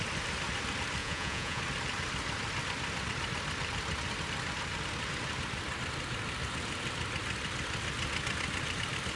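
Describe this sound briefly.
Small tractor engines running steadily while plowing, with a low, rapid pulse and no break.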